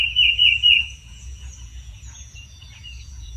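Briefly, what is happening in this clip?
Several songbirds singing together in a morning chorus.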